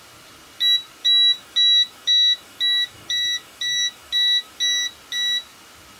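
FNIRSI TP10 non-contact voltage tester beeping, signalling that it senses AC voltage. There are ten short, even, high-pitched beeps, about two a second, starting about half a second in and stopping about five and a half seconds in.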